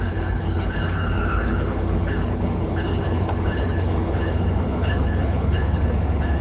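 VRE commuter train standing at the platform with its diesel running: a steady low rumble, a repeated ringing tone at two pitches, and a few short hisses of air.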